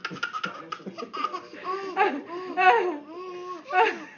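A baby laughing: quick breathy bursts of laughter, then longer high, pitched laughing squeals in the middle, and another hard burst of laughter near the end.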